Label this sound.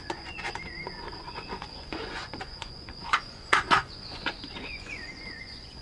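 insect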